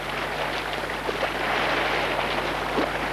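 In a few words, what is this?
sea waves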